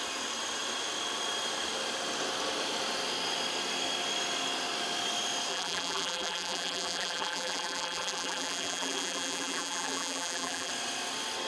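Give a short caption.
Robot vacuum running under an EVA-foam cover: a steady whir with several thin whining motor tones.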